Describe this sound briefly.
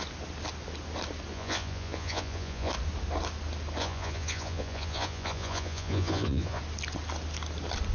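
Close-up chewing and crunching of mouthfuls of green papaya salad and raw leafy greens.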